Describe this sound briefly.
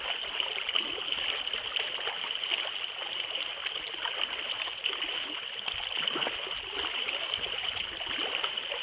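Choppy lake water splashing and lapping against a small kayak's hull as it is paddled along, a steady run of small irregular splashes.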